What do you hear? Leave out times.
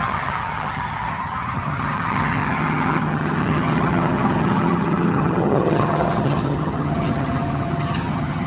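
Road traffic.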